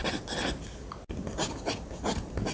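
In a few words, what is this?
pen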